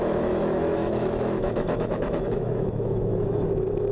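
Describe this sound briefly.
Ford Crown Victoria race car's V8 running hard under race load, heard from inside its stripped, roll-caged cabin. It holds a steady note whose pitch eases slightly and picks back up a couple of times.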